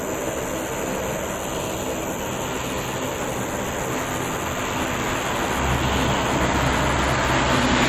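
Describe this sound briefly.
Airliner flying low overhead: a steady engine hum.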